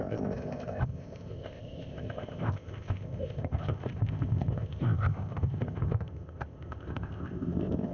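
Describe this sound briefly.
Underwater sound heard through a diving camera's waterproof housing.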